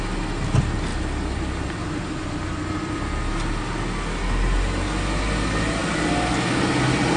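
Subaru Legacy 2.5i's 2.5-litre flat-four (boxer) engine idling steadily just after start-up, heard from inside the cabin. There is a single short click about a second in.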